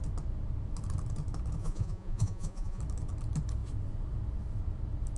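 Typing on a computer keyboard: quick runs of keystrokes with short pauses between them, over a low steady hum.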